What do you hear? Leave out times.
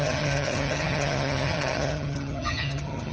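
Corded electric hair dryer blowing onto burning charcoal in a brick grill, fanning the coals into flame.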